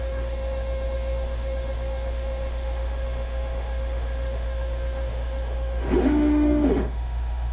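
MakerBot 3D printer's stepper motors whining as the build plate lowers at the end of a print: a steady single tone over a constant low hum. About six seconds in comes a louder, shorter move whose pitch ramps up, holds and ramps back down.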